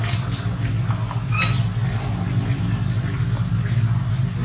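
Steady high-pitched drone of insects in the forest, with a few brief chirps, the clearest about a second in.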